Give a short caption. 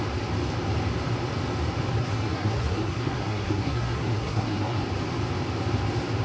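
Steady rumble of trains in motion: the passenger train rolling along while the cars of a long Canadian National freight train pass close alongside, heard from inside the passenger train's dome car.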